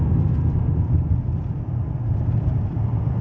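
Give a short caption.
Steady low rumble of a car driving at speed, heard from inside the cabin: engine, tyres on the road and wind from the dust storm.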